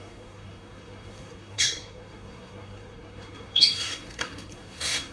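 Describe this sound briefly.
Handling of a silicone reborn doll and its clothes.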